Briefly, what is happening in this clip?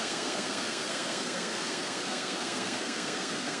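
Waterfall close by: a steady, even rush of falling water.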